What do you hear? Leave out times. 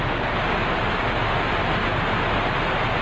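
Steady, even rushing noise that does not change, with nothing else standing out.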